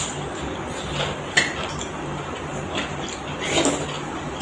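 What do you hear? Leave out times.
Two people eating rice and curry by hand from stainless steel plates: scattered light clicks and scrapes of fingers on the metal, with wet chewing and mouth sounds. A steady low hum runs underneath.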